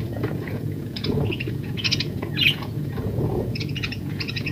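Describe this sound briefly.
A flock of budgerigars chirping in short scattered calls, with light clicks of birds pecking at seed. A steady low hum runs underneath.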